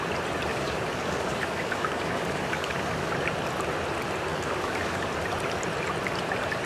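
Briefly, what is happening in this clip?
Steady sound of running water, like a stream, with small droplet-like ticks scattered through it.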